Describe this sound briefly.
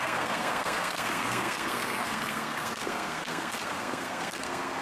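Steady outdoor street noise, slowly fading, with a few sharp light clicks scattered through it.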